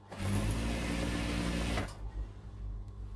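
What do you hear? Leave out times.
L818 industrial lockstitch sewing machine stitching in short runs over a steady low hum.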